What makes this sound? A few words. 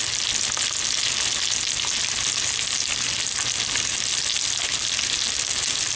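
hiss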